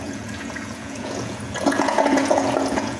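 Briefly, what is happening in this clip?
Kohler Highline Class Five toilet flushing.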